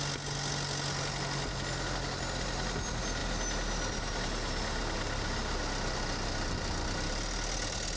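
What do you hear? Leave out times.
Mercedes-Benz E250 BlueTec's OM651 2.1-litre four-cylinder twin-turbo diesel running while driving, heard from a microphone in the engine bay. Its engine speed drops and rises several times, and a faint high whistle glides slowly up and down.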